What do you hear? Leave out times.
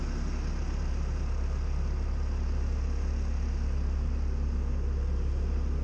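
Steady low engine rumble.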